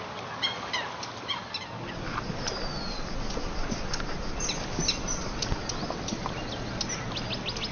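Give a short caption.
Many waterbirds calling together in a dense chorus of short calls and chirps.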